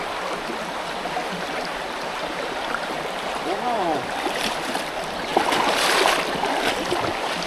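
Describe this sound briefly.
Shallow creek water flowing steadily over a stony bed.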